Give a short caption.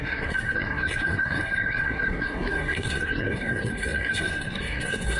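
Wind and tyre rumble from a bicycle rolling fast on asphalt, with a steady high whine over it.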